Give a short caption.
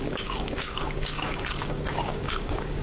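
Close-miked eating of black bean sauce noodles: wet chewing and mouth clicks throughout.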